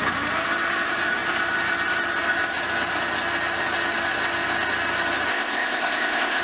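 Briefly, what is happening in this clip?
Small electric motor running steadily, spinning a miniature glass vacuum tube in a chuck while a hand-held metal blade is pressed against the glass to score it for cutting open.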